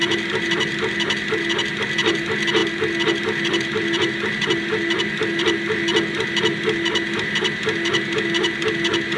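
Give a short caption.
40-watt CO2 laser engraver with a rotary attachment running as it engraves a wooden dowel. Its motors give a steady whine with a fast, even mechanical ticking as the head scans back and forth.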